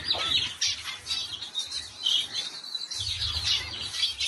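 Small aviary birds chirping: many short, high chirps overlapping.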